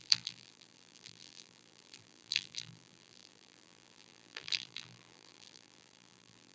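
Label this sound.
hydraulic press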